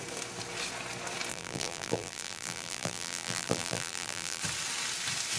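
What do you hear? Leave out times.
A knife chopping carrots on a wooden cutting board.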